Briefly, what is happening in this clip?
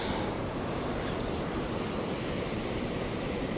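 Steady rushing noise of strong river current, with wind on the microphone.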